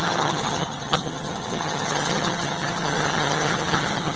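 Antique tractor engines running slowly at low revs, a steady uneven chugging, with one sharp click about a second in.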